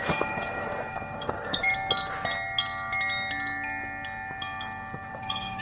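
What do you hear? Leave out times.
Chimes ringing: many high, clear notes struck one after another, each left to ring on so that they overlap.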